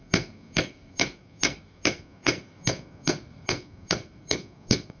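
Steel hinge leaf struck with a 2-pound rounding hammer over a leather sand bag, sharp ringing blows in an even rhythm of about two and a half a second, thirteen in all. These are light shots that bend the hinge cold to a radius.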